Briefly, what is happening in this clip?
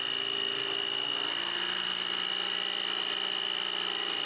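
DeWalt DW331K 6.5-amp corded top-handle jigsaw cutting through the edge of a countertop with its speed turned up. The motor and blade make a steady high whine with constant loudness.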